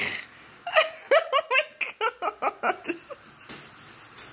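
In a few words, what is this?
laughter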